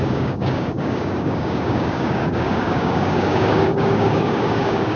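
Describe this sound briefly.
Steady rumbling wind noise on a camcorder microphone, with road traffic moving across a railroad grade crossing as the gates lift.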